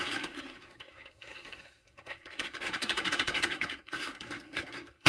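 Advent calendar packaging being opened by hand, making rapid crinkling and clicking in two spells. Two sharp knocks come near the end and are the loudest sounds.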